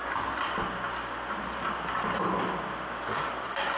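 Hard plastic cover and cable being handled and pushed into place against a plastic kayak hull: a few scattered knocks and clicks with rustling between them, the loudest knock a little past halfway.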